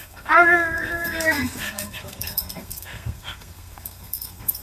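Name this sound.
dog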